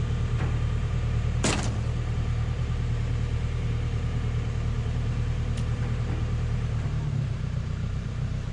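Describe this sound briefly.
Engine of a hydraulic grapple loader running steadily at a low hum while it lifts a truck cab, with sharp metal clanks.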